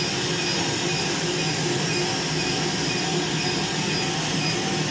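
Cynosure Elite laser hair-removal machine running during treatment: a steady hum with a rushing, air-like noise that holds at an even level.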